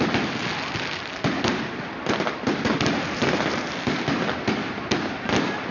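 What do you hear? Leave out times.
Fireworks bursting overhead: a dense, continuous run of sharp cracks and bangs over a crackling hiss.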